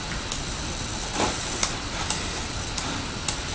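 About six quiet, sharp clicks at uneven spacing from computer controls while the on-screen document is moved to a new page.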